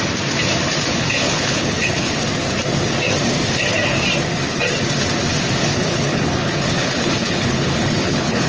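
Stir-fry sizzling in a black wok, with a metal ladle scraping through the food and clinking against the pan a few times in the first half and again near the end.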